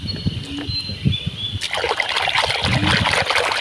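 A few soft knocks of plastic toys being handled, then, from about halfway in, soapy water splashing and sloshing in a plastic tub as a hand scrubs a toy animal in it.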